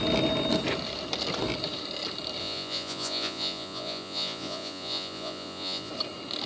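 Dashcam recording from inside a car slowing to a stop: a steady hum of engine and road noise cuts out about half a second in, leaving quieter cabin noise with light scattered ticks and taps.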